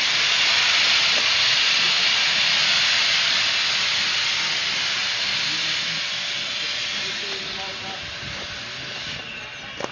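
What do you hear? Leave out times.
Steam locomotive whistle giving a held note.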